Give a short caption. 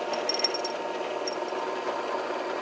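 A 045 HD key-cutting machine running steadily as the key blank is drawn past the spinning cutting wheel on a clean-up pass.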